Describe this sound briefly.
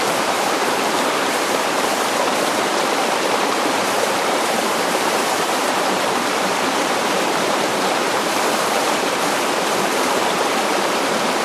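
Small rocky stream running over and between boulders: a steady, even rush of flowing water.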